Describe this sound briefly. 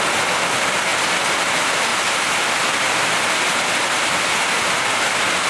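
Heavy thunderstorm downpour: dense, steady rain, with water pouring off the roof edges.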